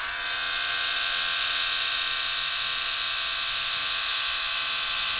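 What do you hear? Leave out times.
A few clicks.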